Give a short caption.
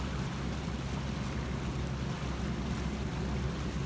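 Motorboat engine running steadily at speed under the rush of wake water and wind, heard from aboard the moving boat.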